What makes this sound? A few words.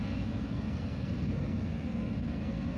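construction machinery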